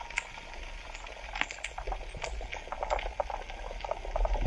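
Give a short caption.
Water heard underwater.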